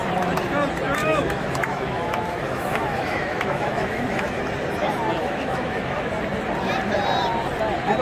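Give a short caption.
Crowd chatter in the stands of a baseball stadium: many spectators talking at once in a steady babble, with no one voice standing out.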